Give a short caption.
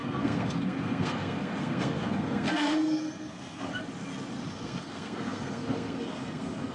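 Freight wagons rolling slowly through a marshalling yard, steel wheels rumbling and clicking over the rails.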